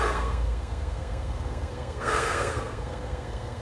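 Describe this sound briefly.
A man breathing hard.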